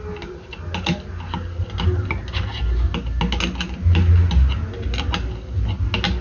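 Irregular light clicks and taps of a spanner and small metal engine parts being handled, over a low rumble.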